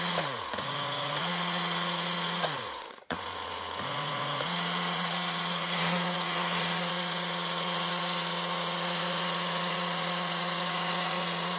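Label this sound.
car horn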